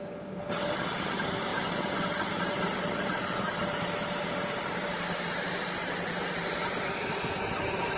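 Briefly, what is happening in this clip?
CNC 3020 router spindle running steadily with an engraving bit, milling isolation traces in copper-clad PCB board: an even hiss with a low hum.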